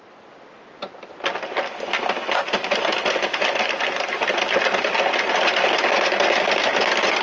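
Addi 46-needle circular knitting machine being hand-cranked: the plastic needles run through the cam track with a rapid clicking clatter. It starts about one and a half seconds in and grows louder and busier as the cranking gets going.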